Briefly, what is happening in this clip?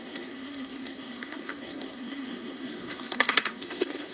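Diced meat frying in a skillet on the stove, a steady sizzle, with scattered clinks of utensils and dishes.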